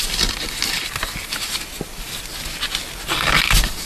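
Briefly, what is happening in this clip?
Handling noise of a strip of sari-silk fabric being threaded and knotted through a paper card: rustling and scraping of fabric against card.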